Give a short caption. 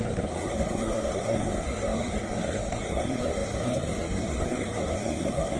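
Motorcycle riding on the open road: the engine runs steadily under a heavy rush of wind on the bike-mounted camera's microphone.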